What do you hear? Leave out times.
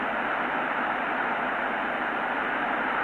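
Steady shortwave static hiss from a Tecsun PL-600 world band receiver in SSB mode, tuned to 3792 kHz on the 80-metre amateur band with no station transmitting.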